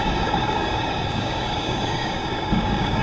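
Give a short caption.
Muffled underwater noise picked up through a GoPro HERO3 Black's waterproof housing.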